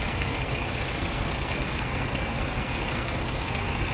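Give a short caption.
Fire engines' diesel engines running steadily at the fire scene, a continuous heavy engine drone with a few abrupt shifts in tone.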